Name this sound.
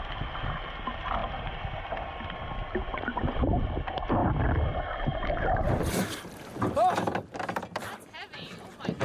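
anchor chain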